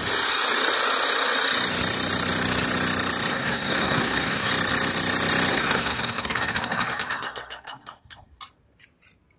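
Corded electric demolition hammer chipping concrete, hammering rapidly and steadily with its chisel bit in the concrete. About six and a half seconds in, the blows thin out into separate strikes and stop.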